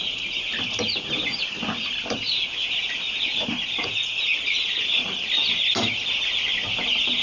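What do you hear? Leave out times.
A flock of week-old broiler chicks peeping steadily, many high calls overlapping.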